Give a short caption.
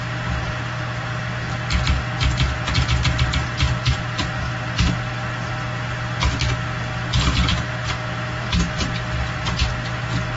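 Typing on a computer keyboard in quick bursts of keystrokes with short pauses between them, over a steady low hum.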